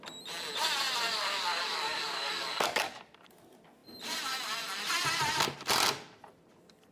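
Cordless impact driver spinning a steel stud into a plastic intake manifold, the stud cutting its own threads. It runs twice, for about two seconds and then about a second and a half, and each run ends in a short, louder burst as the stud bottoms out.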